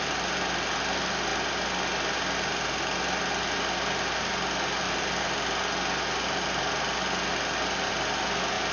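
A 16mm film projector running steadily: a continuous motor whir with a low hum and no change in pace.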